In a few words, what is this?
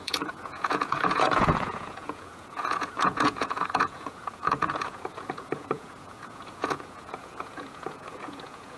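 tapping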